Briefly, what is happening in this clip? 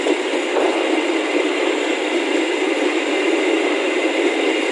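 A CC206 (GE CM20EMP) diesel-electric locomotive passes close by.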